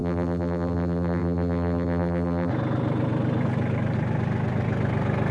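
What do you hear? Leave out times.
Compact tractor engine idling steadily.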